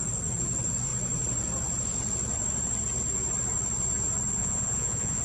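Steady outdoor background: a low rumble under a thin, high, unbroken insect drone.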